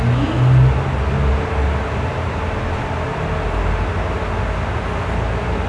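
Steady low rumbling background noise with no distinct events, slightly louder about half a second in.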